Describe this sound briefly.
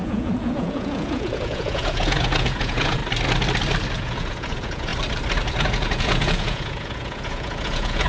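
SAME Laser 110 tractor's diesel engine being cold-started.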